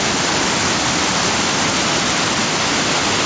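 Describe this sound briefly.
Gullfoss waterfall on the Hvítá river: a steady, loud rush of whitewater pouring over the falls and churning below.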